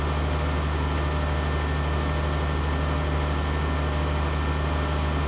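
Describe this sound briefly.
Bucket truck's engine running steadily, a constant low drone with no change in pitch.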